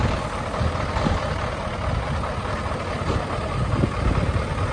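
Heavy truck's engine running steadily: a low rumble under a broad, even rush of noise.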